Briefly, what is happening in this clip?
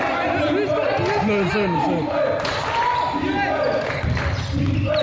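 Basketball bouncing on a wooden sports-hall floor during play, with players' shouted calls over it, all echoing in the large hall.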